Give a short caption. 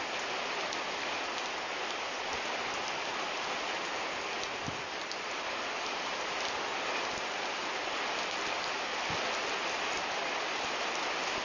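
Steady rain falling, with many small drop hits close by.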